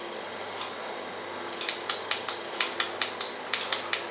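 A ThruNite TI5 pocket flashlight worked in the hands: after about two quiet seconds, a quick run of light, sharp clicks, roughly four or five a second.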